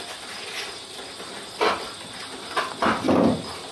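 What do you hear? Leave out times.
Steady high chirring of insects.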